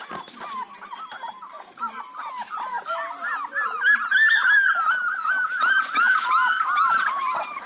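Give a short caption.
Greyhound puppies whimpering and squealing: a near-continuous run of short, high-pitched squeaks from several pups at once.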